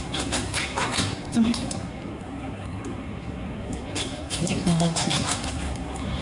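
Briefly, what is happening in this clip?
Kitchen scissors snipping through raw chicken.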